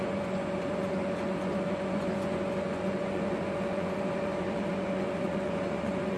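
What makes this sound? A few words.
machine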